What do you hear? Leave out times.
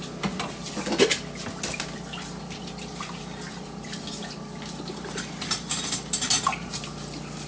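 Rice being washed in a pot: water splashing and dripping, with scattered light clinks of the pot and utensils. A faint steady hum runs underneath.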